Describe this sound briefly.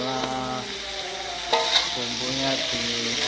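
Spice paste sizzling as it is stir-fried in a wok. A metal slotted spatula scrapes and knocks against the pan a few times.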